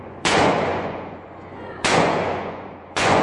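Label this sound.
pistol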